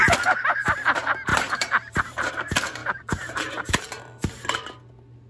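Homemade air-powered beer can crusher cycling over and over, a rapid run of knocks and crunches, about three a second, as it smashes cans. A steady low hum runs underneath. The knocks pause near the end, then come twice more.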